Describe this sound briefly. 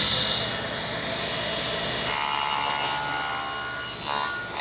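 Table saw running with its blade tilted to 10 degrees, bevel-cutting solid cedar boards.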